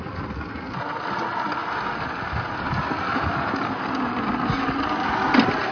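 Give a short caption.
Traxxas TRX-4 1/10-scale RC crawler working over rock: its electric motor and geared drivetrain whir while the tyres scrape and the truck knocks against stone in many short thumps.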